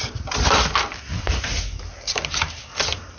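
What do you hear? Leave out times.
Playing cards being dealt one at a time from a deck onto a cloth-covered table: a run of short, irregular flicks and soft taps.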